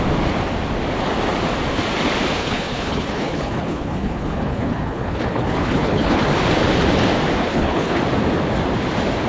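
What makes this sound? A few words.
ocean surf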